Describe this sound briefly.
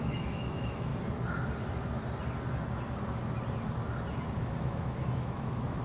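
Outdoor ambience.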